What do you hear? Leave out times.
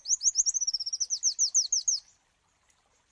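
Kolibri wulung sunbird singing.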